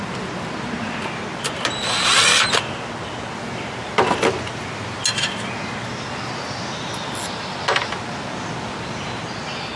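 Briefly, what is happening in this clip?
Work on a lawn tractor engine's stator.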